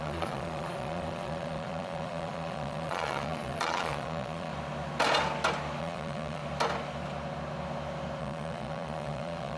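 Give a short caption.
Yanmar ViO50-6A mini excavator's diesel engine running steadily while the boom and bucket are worked. Sharp knocks come through as the front end moves.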